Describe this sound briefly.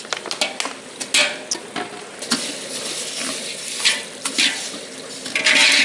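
Kitchen utensils clinking and scraping against pots and dishes, with stirring, in irregular bursts.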